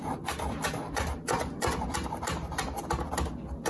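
A kitchen knife chopping fresh mint leaves on a wooden chopping board: a quick, regular run of sharp knocks, about three a second, as the blade strikes the board.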